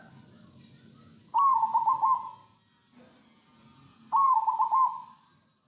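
Zebra dove (perkutut) singing: two loud phrases about three seconds apart, each a quick stuttering run of coo notes lasting about a second, over a faint low hum.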